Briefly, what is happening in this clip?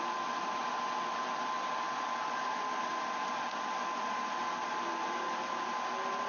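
TIG welding arc on a steel generator tray, a steady hiss with a hum, as stitch welds are laid along its edge.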